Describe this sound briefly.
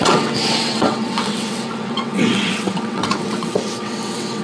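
Gym room tone: a steady low hum with a few sharp knocks and clanks.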